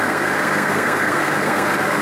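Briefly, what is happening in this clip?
Powered-up Maho MH 700 C CNC milling machine humming steadily at idle, its spindle not cutting.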